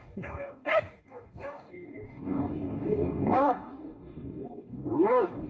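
Dog barking in several separate bursts, the loudest and longest about halfway through, another near the end.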